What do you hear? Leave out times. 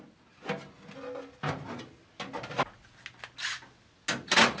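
Painted metal body panels knocking and clunking as they are set into place.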